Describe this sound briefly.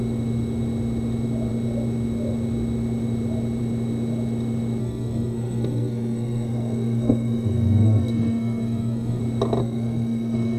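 A steady machine hum, like a running fan.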